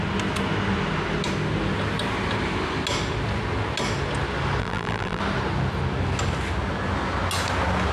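Metal hand tools clicking and tapping against parts in a car's engine bay: about six sharp clicks, the two loudest about three and four seconds in, over a steady low hum.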